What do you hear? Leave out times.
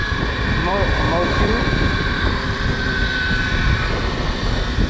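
KTM Freeride E-XC electric motor whining as the bike pulls away.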